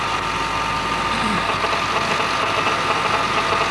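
Steady hum and hiss with a faint constant tone, the background noise of an old microphone recording during a pause in Quran recitation; a faint voice sounds briefly about one and a half seconds in.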